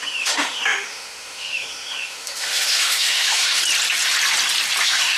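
A few sharp metal clinks of a basin being handled, then, from about two and a half seconds in, a steady rush of water running into a metal basin of leafy greens in a sink, as the greens are washed. Birds chirp briefly in the background during the first half.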